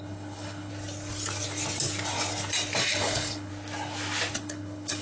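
Steel ladle clinking against a stainless steel pot of hot flan mixture: several separate light metal clinks over a faint steady low hum.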